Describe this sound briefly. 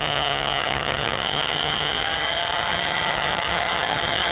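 IAME X30 125cc two-stroke kart engine at racing speed, heard onboard.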